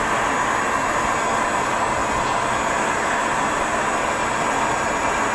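Handheld electric heat gun running steadily: an even hiss of its fan blowing hot air onto denim.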